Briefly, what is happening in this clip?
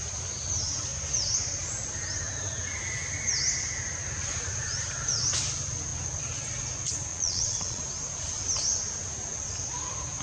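Forest ambience: a steady high-pitched insect buzz.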